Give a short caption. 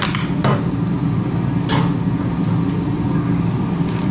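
A plastic bag crinkling and rustling in short, sharp crackles as roasted chiles are handled in it, over a steady low hum.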